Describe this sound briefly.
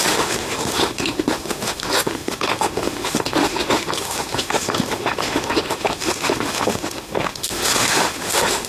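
Bites into and chewing of sesame-crusted buns topped with a round biscuit.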